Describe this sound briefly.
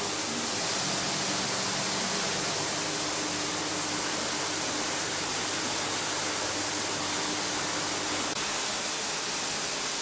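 UTA SD14 high-speed washer assembly machine running, its vibratory bowl feeders rattling masses of small metal screws and washers in a loud, steady, dense hiss, with a faint steady hum underneath.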